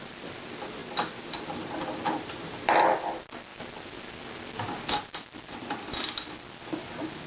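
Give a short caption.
Socket wrenches working the steel bolts and nuts of a clamp-on collar as they are tightened.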